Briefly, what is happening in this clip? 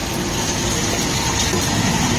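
Steady low rumble of a running engine.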